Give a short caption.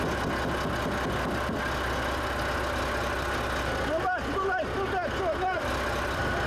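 FAW heavy truck's diesel engine idling steadily close by, a constant low hum under engine noise.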